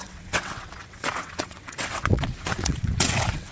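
Footsteps on gravel: a person walking, the stones crunching underfoot in irregular steps.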